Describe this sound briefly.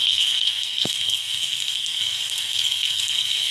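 Breadcrumb-coated fish strips deep-frying in hot oil in a pan: a steady sizzle with scattered small crackles and pops.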